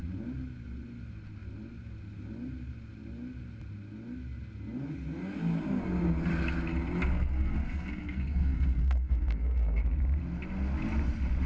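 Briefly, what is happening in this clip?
Rally car engine held at wavering revs.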